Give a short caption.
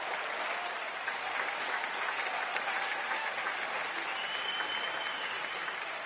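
Opera-house audience applauding at a curtain call, with voices shouting through the clapping.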